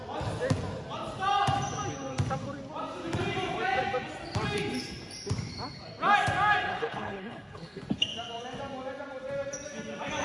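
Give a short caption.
A basketball bouncing on an indoor court amid players' indistinct calls and voices, all echoing in a large sports hall.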